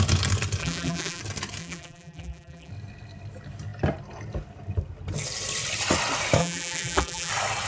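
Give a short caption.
Kitchen tap water gushing into a stainless steel sink and a metal pot of cooked pasta, rinsing it, in two spells. Between and after the spells the metal pot knocks and clanks against the sink as the pasta is tipped into a plastic colander.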